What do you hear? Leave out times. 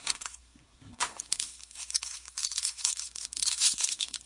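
Plastic wrapping of a sealed trading-card box torn open and crumpled by hand.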